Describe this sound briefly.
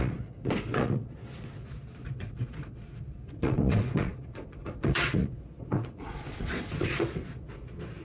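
Wooden vanity drawer being fitted onto its soft-close metal slides and worked in and out: a string of knocks, clicks and short sliding scrapes.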